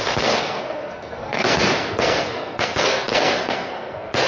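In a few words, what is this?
fireworks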